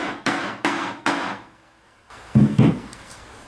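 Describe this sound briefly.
Wooden mallet tapping through cloth onto leaves and flowers on a hard board, pounding out their colour to make a print.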